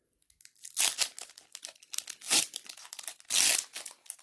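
Foil wrapper of a Pokémon TCG booster pack being torn open by hand: irregular crinkles and rips, the loudest about three and a half seconds in.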